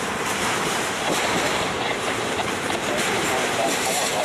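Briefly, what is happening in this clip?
Double-stack intermodal freight train's loaded well cars rolling past, with a steady rumble and clatter of steel wheels on rail.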